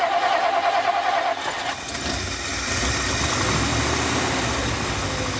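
1959 Lincoln V8 being cranked by its starter. The starter whine with its rhythmic cranking pulses gives way about two seconds in to a fuller, uneven firing as the engine tries to catch. The engine struggles to start because of a fuel delivery fault, which the owners put down to a weak or possibly dead fuel pump.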